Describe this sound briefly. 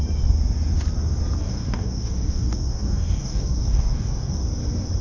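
Steady, high-pitched chorus of crickets or similar insects, with a low rumble underneath and a few faint clicks.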